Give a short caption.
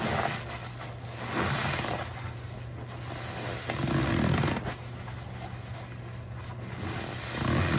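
Foam-soaked sponges squeezed by a gloved hand in a sink full of thick suds.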